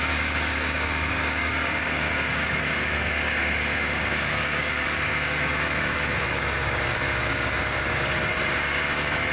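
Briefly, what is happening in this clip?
Paramotor's Polini two-stroke engine and propeller running steadily in flight, its pitch wavering slightly.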